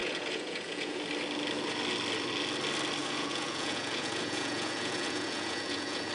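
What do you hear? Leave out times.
A handheld electric power tool working on the metal of a racing expansion-chamber exhaust.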